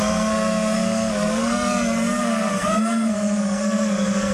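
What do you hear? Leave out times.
FPV racing quadcopter's brushless motors and propellers whining, picked up by the onboard camera. The pitch holds mostly steady and wavers up and down with throttle changes.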